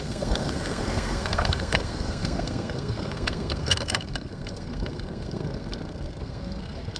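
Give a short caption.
Riding an Oslo Bysykkel city bike: wind buffeting the microphone over a steady rush of rolling noise.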